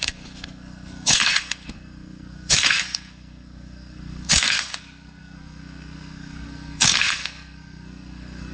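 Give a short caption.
Semi-automatic AR-15 with a CMMG .22 LR conversion bolt firing 40-grain Aguila .22 LR rounds one at a time.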